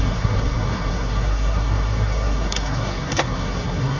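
6.4-litre 392 Hemi V8 of a Dodge Charger Scat Pack idling steadily, a low hum heard from inside the cabin, with a few light clicks about three seconds in.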